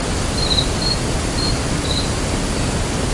Recording near where the Council Bluff Trail crosses a shut-in tributary of the Black River
Missouri, United States of America, 8 November